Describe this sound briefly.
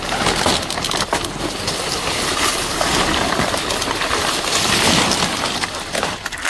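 Irregular knocks, thuds and clatter, with rustling and scraping between them, as of materials being handled and worked by hand.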